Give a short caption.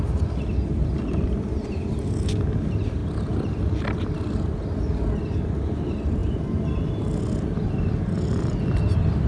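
Young domestic cats purring, a low steady rumble.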